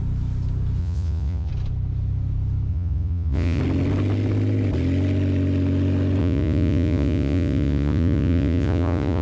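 Toyota Tacoma pickup's engine running steadily while driving on a snowy road, heard first from inside the cab as a low drone. About three and a half seconds in, the sound switches to outside the truck, where the engine sounds fuller and tyre hiss on the snow joins it. Near the end it switches back to the low drone inside the cab.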